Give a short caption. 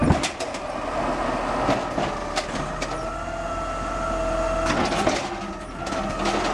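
Automated side-loader garbage truck running with a steady whine and scattered knocks and clanks.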